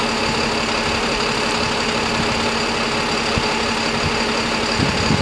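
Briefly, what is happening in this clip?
A motor vehicle engine idling steadily.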